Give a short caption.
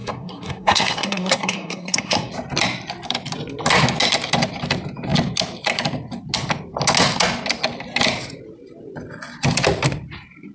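Flat-blade screwdriver clicking, scraping and rattling against the metal inside a broken lock cylinder as it prys and turns at the mechanism: irregular runs of sharp metallic clicks and knocks, with a low steady hum behind.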